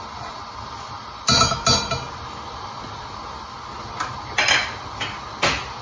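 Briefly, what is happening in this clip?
A spatula knocking and scraping against a stainless steel pot while a little oil heats in it. It gives a few separate clinks.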